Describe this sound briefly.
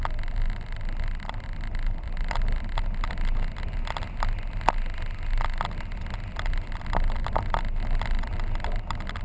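Car driving along a gravel dirt road: a steady low rumble of tyres and wind.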